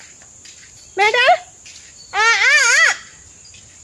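A young child's voice calling out twice without words, high-pitched and wavering up and down, the second call longer than the first.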